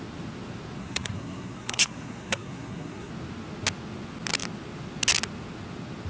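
Waterfall rushing steadily with a low roar of white water. About ten sharp, irregularly spaced clicks and short clicking bursts sound over it.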